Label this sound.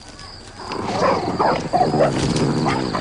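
dog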